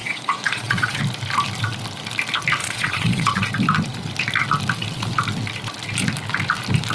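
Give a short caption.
Spoonfuls of razor clam fritter batter deep-frying in a pot of hot oil.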